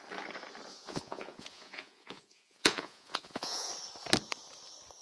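Scattered knocks and clicks with some rustling; the two sharpest come about three and four and a half seconds in.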